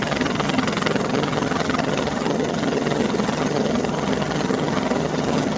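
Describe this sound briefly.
Heavy vehicle engine running steadily at a constant speed, loud and unbroken.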